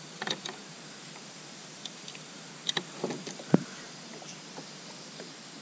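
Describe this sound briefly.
Hunter 285 plastic fishing kayak under way.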